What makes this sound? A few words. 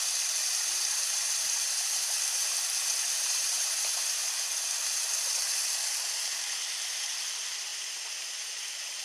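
waterfall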